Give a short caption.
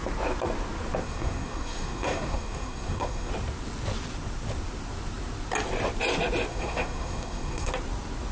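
About ten scattered, irregular clicks from a computer keyboard and mouse as a web search is run and the results are scrolled, over faint room tone.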